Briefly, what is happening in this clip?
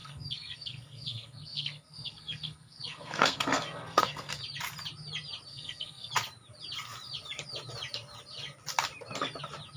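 Young chickens peeping steadily.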